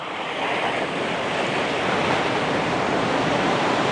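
Ocean surf washing onto a sandy beach: a steady rushing noise that swells over the first second and then holds.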